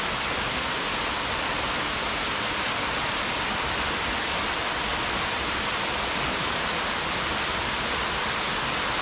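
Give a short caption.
Waterfall rushing, a steady loud hiss of falling water.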